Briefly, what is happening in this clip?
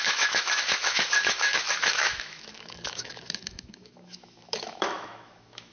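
Cocktail shaker with ice: scattered clinks and knocks.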